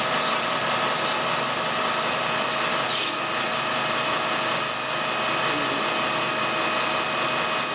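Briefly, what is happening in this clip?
Colchester metal lathe running steadily with a constant gear whine, while a homemade ball-turning attachment's tool cuts a brass workpiece, throwing chips.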